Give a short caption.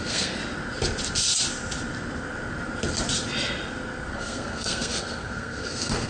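Double-sided adhesive tape being pulled off its roll and pressed onto cardstock: a few short tearing rasps, with soft paper rustles and taps between them.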